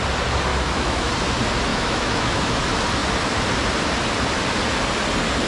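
Stream of water from the Neer waterfall rushing steadily past, an even unbroken noise of flowing water.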